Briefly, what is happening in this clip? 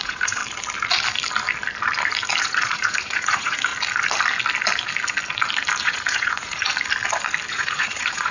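Skin-on fish loin searing in a hot pan, sizzling with rapid crackling pops as the fat renders out.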